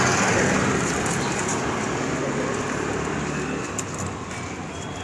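A motor vehicle's engine running close by and fading away as it moves off, with a few light clicks near the end.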